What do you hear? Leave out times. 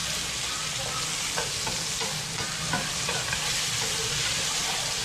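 Tomato wedges sizzling in oil in a nonstick frying pan as they are lightly sautéed, stirred with wooden chopsticks that tap the pan now and then.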